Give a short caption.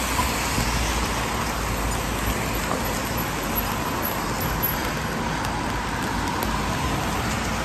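Street traffic: a steady hiss of cars passing on wet roads.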